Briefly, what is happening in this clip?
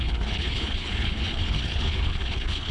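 A 1956 Mercedes-Benz 300 SL's 3.0-litre straight-six driving at road speed, heard from an outside-mounted camera with heavy wind rumble on the microphone.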